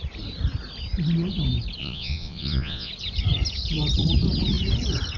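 Several songbirds singing at once, a faint, continuous tangle of quick high chirps and trills.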